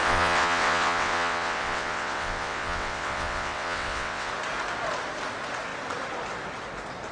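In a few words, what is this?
crowd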